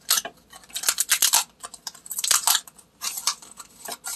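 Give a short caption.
Cardboard tabs on pull-tab lottery tickets being torn open one after another: an irregular series of short, crackly rips.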